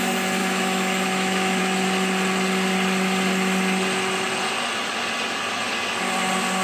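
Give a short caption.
CNC milling machine's end mill cutting a pocket in a cast iron block.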